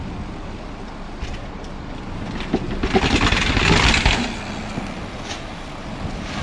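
Mountain bike bumping down a flight of tiled steps: a quick run of knocks and rattles from the tyres hitting each step and the bike's chain and frame, loudest about two and a half to four seconds in, over a steady background rush.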